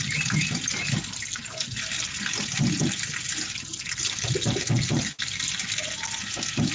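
Water running and splashing, with irregular light knocks and a sharp click about five seconds in.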